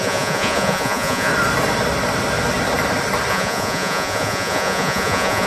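Steady background noise with one faint, short chirp about one and a half seconds in.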